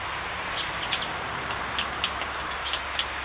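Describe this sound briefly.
Red squirrel gnawing a walnut shell: sharp, irregular clicks of teeth on shell, about eight in all, over a steady hiss, with faint short bird chirps now and then.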